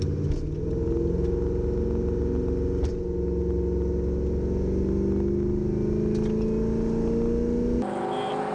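Drag car's engine under hard acceleration, heard from inside the cabin: a loud, deep running note whose pitch climbs slowly and steadily for about seven seconds, with a few sharp clicks along the way. It changes abruptly near the end.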